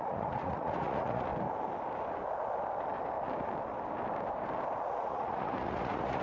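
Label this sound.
skateboard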